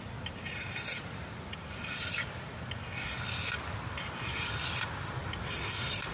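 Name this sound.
scraping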